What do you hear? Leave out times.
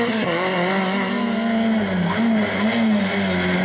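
Rally car engines revving hard, the pitch climbing and dropping again and again as the cars brake and accelerate through tight chicanes.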